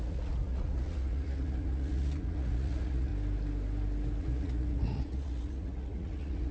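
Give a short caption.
Motorboat engine running steadily while the boat is under way.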